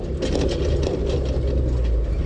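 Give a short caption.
Off-road vehicle driving on a rough dirt trail, heard from inside the cab: a steady low engine and road rumble with frequent small clicks and knocks as it rolls over the uneven ground.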